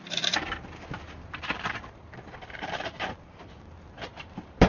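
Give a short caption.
Vinyl upholstery cover being handled and pulled over a foam seat cushion: rustling and scraping of the material, with a few sharp knocks.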